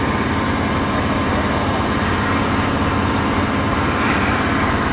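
Pilatus PC-24's twin Williams FJ44-4A turbofans at approach power as the jet comes in to land: a steady jet rush with a thin whine, growing a little louder about three and a half seconds in as the aircraft nears.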